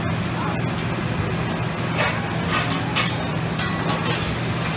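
Food sizzling on a large flat-top Mongolian barbecue griddle, with metal spatulas scraping and clinking against the steel a few times, over a steady low hum.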